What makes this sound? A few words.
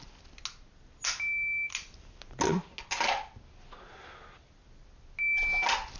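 shot timer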